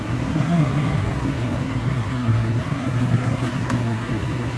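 A steady low mechanical hum, like a small motor or fan running, with a few faint clicks about three and a half seconds in.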